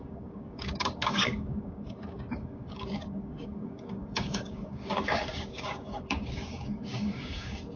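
Small scissors snipping black cardstock as its corners are trimmed: a few quiet snips about a second in and more around the middle, with soft rustling of the paper as the board is turned.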